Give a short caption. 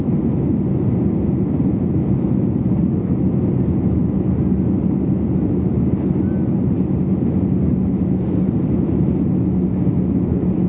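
Steady cabin noise inside an Airbus A319 airliner on approach, seated over the wing: its CFM56-5B engines and the rushing airflow make a constant loud rumble with a low steady hum running through it.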